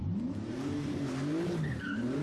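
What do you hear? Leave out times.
Porsche 911 flat-six engines, a 991 GT3 and a 991 GT2 RS, revving hard and held high while the tyres skid and squeal through smoky donuts. The engine pitch rises and falls over a constant tyre hiss.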